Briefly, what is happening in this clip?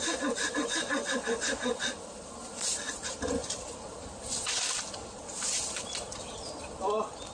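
Hand saw cutting through a thick bamboo stem with quick back-and-forth strokes, a rasping sound with a faint ringing tone. A short burst of sawing comes first.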